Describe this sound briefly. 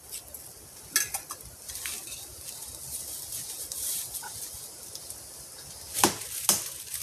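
Crunching and rustling in dry leaf litter.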